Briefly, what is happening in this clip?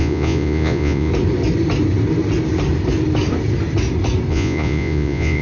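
Long freight train of open-top steel wagons rolling past close by: a steady rumble with the clickety-clack of wheels over rail joints.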